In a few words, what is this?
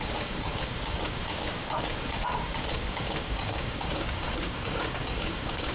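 Stirling engine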